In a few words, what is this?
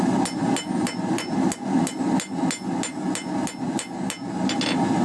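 hammer on anvil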